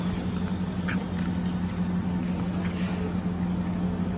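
A steady low machine hum, with a few faint scratches and rustles from kittens clambering against the sides of a cardboard box.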